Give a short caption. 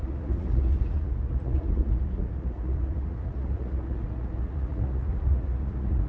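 A car driving along a road: a steady low rumble of tyres and engine, with a faint steady hum.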